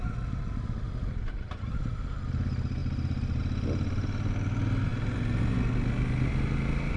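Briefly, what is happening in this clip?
Royal Enfield Super Meteor 650's 648 cc parallel-twin engine running steadily under way, heard from the handlebars.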